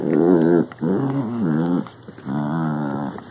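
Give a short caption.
Two small Chihuahua-mix dogs, a Jack Russell cross and a Shih Tzu cross, growling at each other in play as they wrestle. The growls come in about four long, wavering bouts.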